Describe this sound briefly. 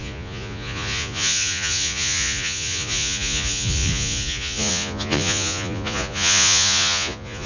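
Hand sanding the finished face of a hardwood serving tray after its coats of finish.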